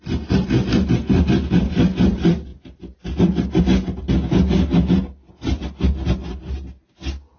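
A hand drywall saw sawing through gypsum drywall in quick back-and-forth strokes. It breaks off briefly twice and stops just before the end.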